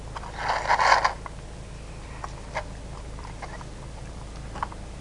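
Spaniel puppies eating from food bowls: small clicks and chewing, with a brief scraping rustle about half a second in.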